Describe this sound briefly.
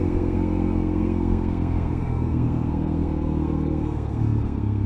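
Suzuki DR-Z400E single-cylinder four-stroke engine running at steady revs while the bike is ridden.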